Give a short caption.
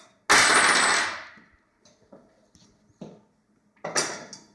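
Clicks and knocks of metal parts being handled during assembly of an IV stand's chrome five-legged base and pole.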